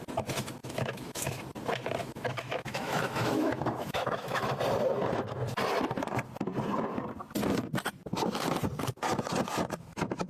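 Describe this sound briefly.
Tins and small cartons being set down and slid into plastic organizer bins.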